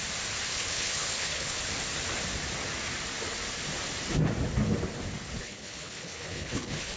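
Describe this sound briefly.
Steady rain falling during a thunderstorm.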